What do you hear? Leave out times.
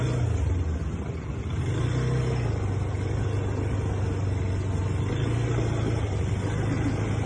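ATV engine running while riding over a dirt trail, heard close from the handlebars. Its note rises and falls several times as the throttle opens and eases, over a steady rush of wind and tyre noise.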